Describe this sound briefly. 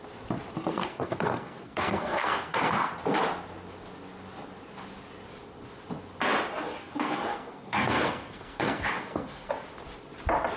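Hockey stick blade knocking and tapping on a hardwood floor in quick clusters of hits with short pauses between them, as someone stickhandles indoors.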